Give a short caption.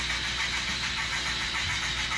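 N scale model train running along the layout's track, a steady mechanical running noise from its motor and wheels on the rails with no breaks.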